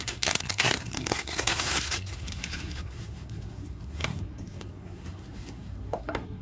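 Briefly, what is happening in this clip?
Plastic shrink-wrap on a packaged self-heating meal box crinkling as it is handled.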